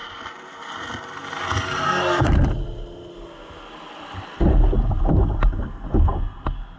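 Tohatsu 30 outboard on an Addictor 190 mini-boat running at full throttle, growing louder as it approaches and passing close by about two seconds in. About two seconds later its wake reaches the floating camera with several heavy splashes and knocks.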